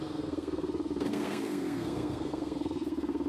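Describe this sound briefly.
Honda ATC 350X's single-cylinder four-stroke engine running, revved up and down repeatedly.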